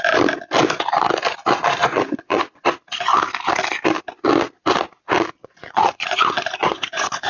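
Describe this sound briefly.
Close-up crunching of packed crushed ice being bitten and chewed: a dense, rapid crackle of ice grains breaking that goes on almost without pause.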